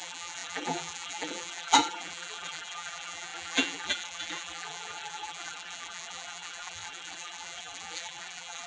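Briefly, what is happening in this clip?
Grated carrot frying in ghee in a non-stick pan.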